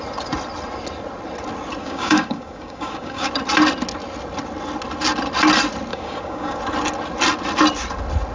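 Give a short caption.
Kitchen knife cutting a peeled potato into chunks on a paper plate: a soft scraping of the blade through the potato, with about a dozen sharp, irregularly spaced taps as the blade meets the plate and table.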